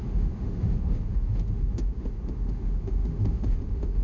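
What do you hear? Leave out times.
A car being driven, heard from inside the cabin: a steady low rumble of engine and tyre noise.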